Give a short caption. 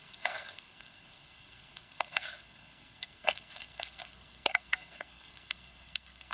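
Wooden pestle pounding chopped herbs in a wooden mortar.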